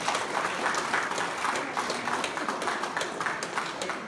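A small group of people clapping, a dense run of irregular claps in a hall.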